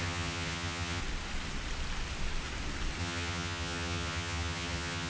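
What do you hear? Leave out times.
Soft, steady rain falling, an even hiss with a low rumble underneath.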